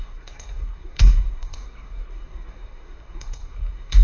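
Scattered computer keyboard keystrokes as a number is typed into a software field. The two loudest clicks, about a second in and near the end, carry a low thud.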